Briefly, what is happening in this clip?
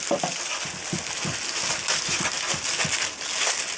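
Polystyrene foam packing scraping and squeaking in irregular short strokes as a drill chuck is worked loose from its fitted foam block.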